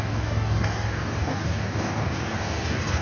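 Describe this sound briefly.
Double-stack container freight train passing close below, its wagons making a steady low rumble on the rails.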